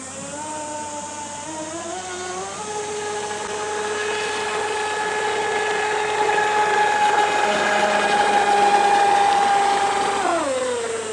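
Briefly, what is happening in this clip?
Radio-controlled speed boat's motor running at speed, a steady high whine.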